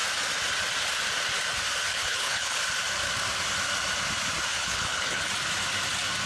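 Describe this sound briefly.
Small tractor's diesel engine running steadily while driving a mini round baler through cut grass, with a thin steady whine above the engine note.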